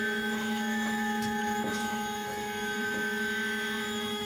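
Shapeoko XXL CNC stepper motors whining steadily as the gantry makes a rapid jog toward the front of the bed.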